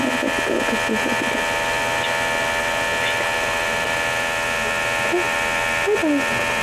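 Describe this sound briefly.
Small electric air pump running steadily as it inflates an air mattress: a constant motor hum that holds the same pitch throughout.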